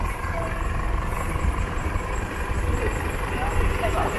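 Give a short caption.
Class 158 diesel multiple unit approaching at low speed, its diesel engine running steadily, with wind rumbling on the microphone.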